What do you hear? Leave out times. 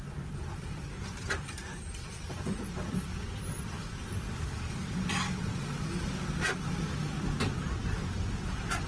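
A bus's engine running steadily, heard from inside the passenger cabin.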